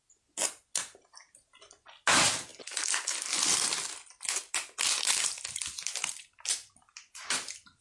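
A few crunchy chewing sounds, then, about two and a half seconds in, the crackle of a plastic bag of croutons being opened and shaken out into a paper salad bowl, with bursts of crinkling over the next few seconds.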